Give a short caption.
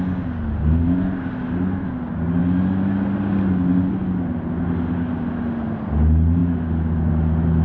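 Diesel engine of a Hydrema 922C articulated dump truck labouring as it drives through deep mud, its engine speed repeatedly rising and falling under load, with a heavy low rumble.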